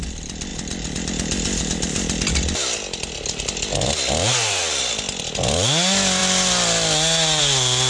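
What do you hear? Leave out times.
Stihl two-stroke chainsaw cutting rounds from a felled maple log.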